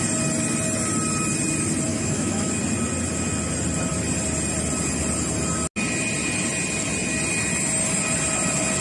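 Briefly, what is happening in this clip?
Jet airliner noise on the apron.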